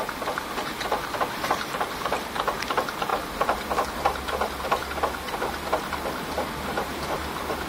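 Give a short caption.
Dog lapping water from a plastic tray.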